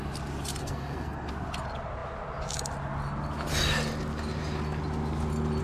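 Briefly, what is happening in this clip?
A steady low rumble of distant motor traffic.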